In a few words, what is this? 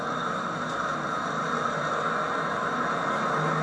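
model train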